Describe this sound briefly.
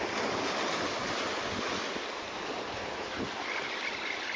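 Sea waves washing and breaking against the rocks of a shoreline jetty, swelling and ebbing in slow surges.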